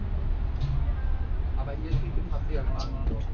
Public Bus, Koblenz, Deutschland - Bus to main station Koblenz
Two stations, from Löhr Center to main station, in a bus. Friday afternoon, people are talking.